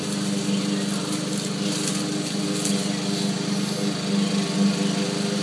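A motor running steadily: a low, even hum.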